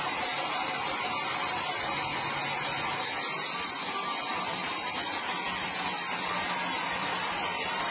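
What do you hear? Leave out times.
Sawmill band saw running steadily as its blade rips lengthwise through a large log, a continuous even noise with most of its energy high up.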